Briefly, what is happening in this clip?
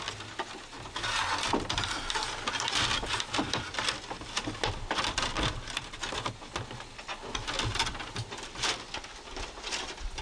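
Thin bamboo strips clicking, swishing and tapping against each other and a bamboo-slat floor as they are woven by hand, in irregular bursts of short clicks.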